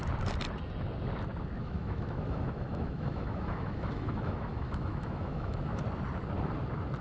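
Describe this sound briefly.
Wind rushing over the microphone of a camera mounted on a moving bicycle: a steady, heavy rumble of noise.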